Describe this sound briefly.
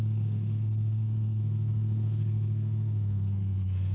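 Car driving, its engine and road noise making a steady low drone.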